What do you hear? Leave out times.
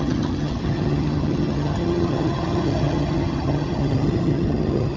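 Freightliner M2 rear-loader garbage truck's diesel engine pulling away.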